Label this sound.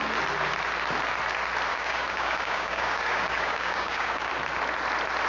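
applause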